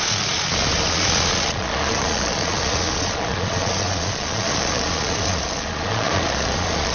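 A disc sander running with an MDF disc held against it; about half a second in this gives way to a spindle sander running as the inside of an MDF ring is sanded against its drum. The grinding hiss of the sanding drops away briefly four times as the work moves off the drum.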